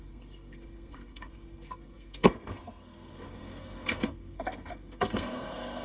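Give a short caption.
Clicks and clatter of a Nespresso capsule coffee machine being loaded by hand: the head is opened, a capsule is set in, and the head is shut.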